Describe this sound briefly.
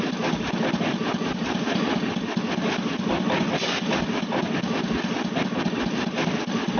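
Several vintage stationary engines running together, a steady, fast mix of overlapping exhaust and mechanical beats.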